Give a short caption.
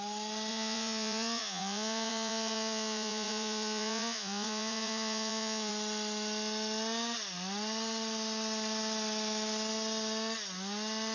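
Stihl MS 250 two-stroke chainsaw revving up and cutting into the base of a sengon tree at full throttle.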